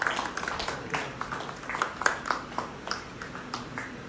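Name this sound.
applause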